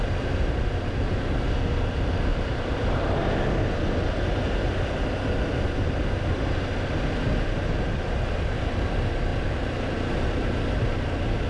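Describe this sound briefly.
Kawasaki Ninja 250 parallel-twin motorcycle engine running at a steady pace while being ridden, under a constant low rumble of wind and road noise.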